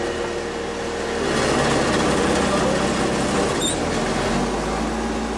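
Diesel engine of a Komatsu PC220LC tracked excavator running steadily. It gets louder about one and a half seconds in and shifts to a different steady note about four and a half seconds in.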